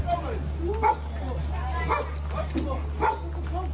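A dog yipping and whining in short calls that rise and fall in pitch, mixed with people talking, over a steady low hum.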